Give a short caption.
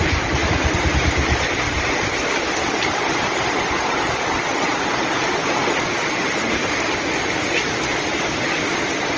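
Heavy rain falling steadily on wet ground and pavement, a continuous hiss with scattered drips.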